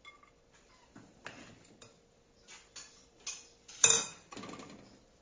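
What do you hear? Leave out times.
Metal ladle and spoon clinking against aluminium pots and a metal plate while food is dished up.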